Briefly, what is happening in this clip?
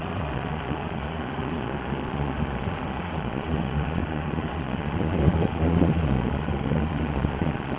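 John Deere 455 lawn tractor's three-cylinder diesel engine running steadily as it drives, with a few brief louder surges.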